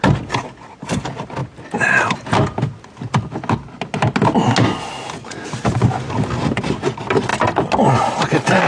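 Plastic center dash trim bezel of a 2013 Ford F-150, the panel holding an air vent and the 12V socket, being pulled free and handled. There are scattered sharp plastic clicks and snaps, with stretches of scraping and rattling in between.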